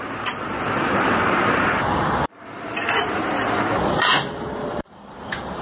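Light clicks and knocks from a steel ruler and a rubber-coated steel U-lock being handled on a metal sheet on a workbench, the sharpest knock about four seconds in, over steady room hiss. The sound cuts out abruptly twice where shots are joined.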